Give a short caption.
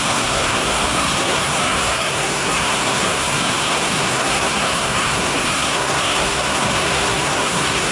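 Small woodland waterfall: several thin cascades of a brook spilling over mossy rocks and splashing into a shallow pool, a steady rushing hiss.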